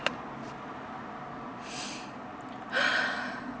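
A woman's breathing while upset and near tears: a short faint breath about two seconds in, then a louder, longer heavy breath about three seconds in.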